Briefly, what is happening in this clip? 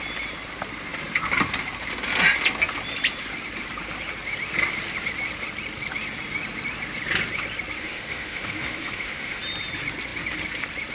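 Open-sea ambience on a fishing boat: a steady hiss of wind and water with waves lapping, broken by a few short knocks or splashes. Faint, short high chirps come through now and then.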